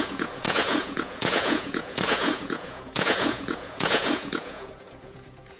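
Kel-Tec PMR30 .22 Magnum semi-automatic pistol fired six times, about one sharp crack every three-quarters of a second, each with a short echo. The shooting stops about four seconds in.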